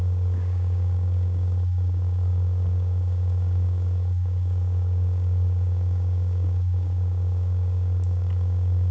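Steady electrical hum from the recording setup: a constant low tone with fainter higher overtones. The upper overtones briefly drop out about every two and a half seconds.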